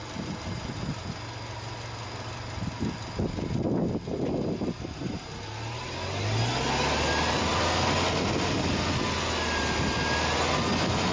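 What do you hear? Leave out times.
Subaru Legacy B4 2.0GT's turbocharged 2.0-litre flat-four engine idling, with knocks and rustles of handling over it for the first part.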